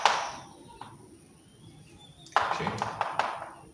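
Chalk tapping and scratching on a chalkboard as points are marked on a graph: a sharp tap just after the start, then a quick run of clicks and scrapes about two and a half seconds in.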